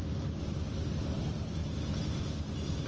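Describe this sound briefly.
Steady low drone of heavy shipboard machinery with scattered metallic clinks and clatter.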